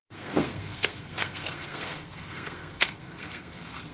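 A tarot deck being shuffled by hand: quiet sliding of cards against each other, with a few sharp card taps.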